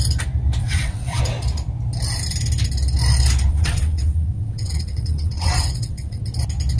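Fishing reel clicking and whirring in repeated short bursts while a sturgeon is fought on the line and keeps running, over a low steady hum.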